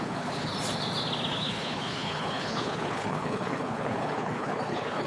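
Steady outdoor background noise, with a bird trilling faintly for a couple of seconds shortly after the start.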